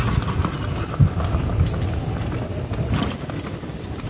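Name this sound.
mud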